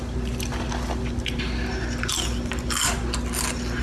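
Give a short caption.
Crunching and chewing of hot Cheetos: a string of irregular crisp crunches as the puffed corn snacks are bitten and chewed, over a faint steady hum.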